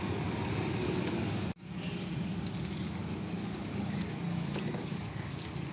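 Steady low background rumble that cuts out for an instant about one and a half seconds in, then carries on, with faint light clicks later.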